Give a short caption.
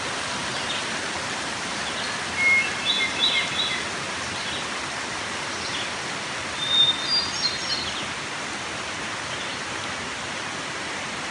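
Steady rushing of a shallow, rocky stream.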